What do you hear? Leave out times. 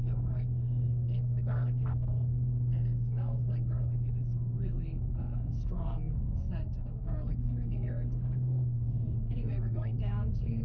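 Steady low drone of a truck driving, heard inside the cab, with a woman talking over it.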